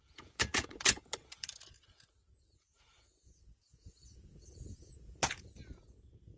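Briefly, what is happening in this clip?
Rifle shots: about a dozen sharp cracks at uneven intervals, some in quick clusters, with a low rumble between them.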